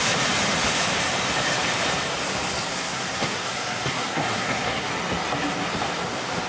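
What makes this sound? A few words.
steam train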